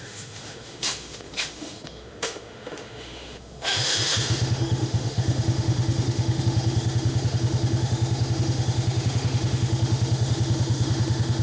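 A few light clicks and knocks. Then, about three and a half seconds in, a small motorcycle engine starts and settles into a steady, evenly pulsing idle.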